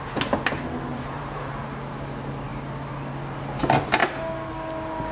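Audi Q5's electric tailgate closing after its close button is pressed: a few clicks at the press, then a latch clunk about four seconds in, followed by a steady tone.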